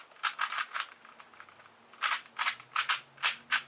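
Plastic 3x3 puzzle cube being turned quickly by hand: a run of sharp, crispy clicks as the layers snap round, with a short pause after about a second before a faster run of turns.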